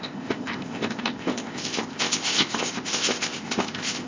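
Close-miked chewing of crunchy kimchi: irregular wet crunches and mouth clicks, several a second.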